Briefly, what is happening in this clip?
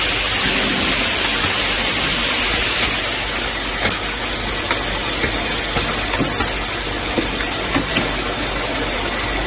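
Pumpkin seeds streaming through a running X-ray foreign-matter sorter: a steady rushing hiss like rain.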